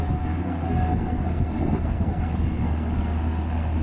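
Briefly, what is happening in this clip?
JCB tracked excavator's diesel engine running steadily under working load as it digs and swings soil into a tipper truck.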